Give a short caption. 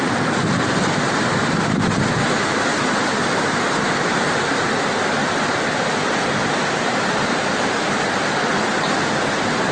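Heavy rain pouring steadily in a thunderstorm, an even, dense hiss.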